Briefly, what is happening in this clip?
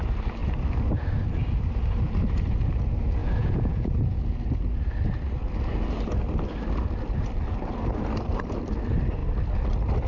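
Mountain bike descending a dirt trail at speed: wind buffeting the camera's microphone, with the tyres running over loose dirt and the bike rattling over bumps.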